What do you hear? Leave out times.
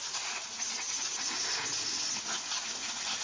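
Aerosol cleaner sprayed through a thin nozzle onto a scooter's throttle body to clean off carbon deposits.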